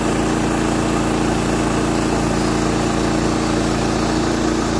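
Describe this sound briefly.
Woodland Mills HM126 portable bandsaw mill running its 14 hp engine at a steady speed while the band blade cuts lengthwise through a Douglas fir log.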